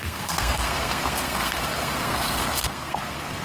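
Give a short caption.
Cooking in a cast-iron skillet on a portable gas burner.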